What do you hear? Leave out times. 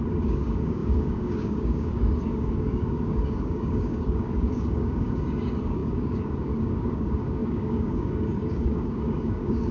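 Steady cabin noise of a Boeing 737 MAX 8 taxiing after landing: a low rumble from the rolling airliner and its CFM LEAP-1B engines at idle, with a faint steady tone above it.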